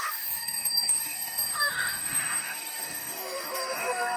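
Old mechanical twin-bell wind-up alarm clock ringing continuously, its hammer rattling on the bells, with a child's voice shouting over it; the ringing cuts off suddenly near the end.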